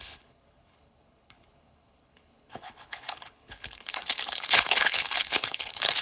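Foil pack of 2022 Panini Chronicles Draft Picks trading cards being torn open by hand and its wrapper crinkled, starting about two and a half seconds in and loudest near the end.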